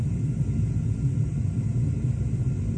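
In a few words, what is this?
gas burner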